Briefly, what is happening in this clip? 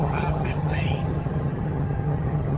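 Steady low drone of a semi truck's diesel engine and road noise inside the cab at highway cruise. Indistinct voices come and go through the first two-thirds.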